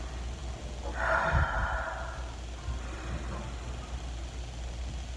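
A woman taking slow, deep breaths: one long breath about half a second in, and another starting near the end.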